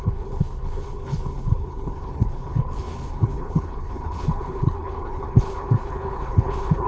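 Slow heartbeat on the film's soundtrack, a double thump about once a second, over a steady low hum.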